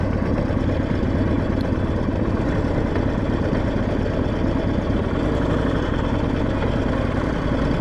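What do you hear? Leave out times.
Harley-Davidson Sportster 1200's V-twin engine running steadily while riding along, at an even loudness throughout.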